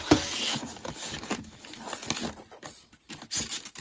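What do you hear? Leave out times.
Paper and cardboard handling as a cardboard mailer box is unsealed and opened: a sticker seal peeled off, the lid lifted and tissue paper rustled. It comes in irregular bursts of rustling and tearing, with a few short silent gaps.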